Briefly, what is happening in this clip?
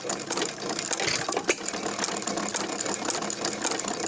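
c. 1912 Domestic Type A 1 1/2 hp sideshaft gas engine running.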